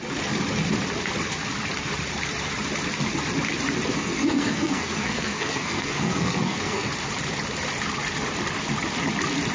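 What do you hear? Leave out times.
Water trickling and splashing steadily as a water wheel and small cascade keep a pond circulating.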